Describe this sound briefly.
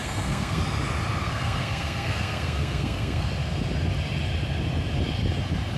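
Boeing 737 airliner's jet engines running at low taxi thrust as it turns at the runway end to line up: a steady engine rumble with a faint high whine over it.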